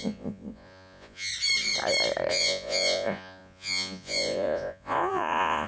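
Yellow-naped Amazon parrot squawking in several rough bursts over a few seconds while being handled in play, with a short laugh from a person among them.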